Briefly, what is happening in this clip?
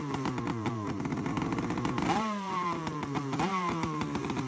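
Kawasaki 550cc two-stroke engine being revved over and over: about ten sharp throttle blips, each a quick jump in pitch that slides slowly back down as the engine winds off.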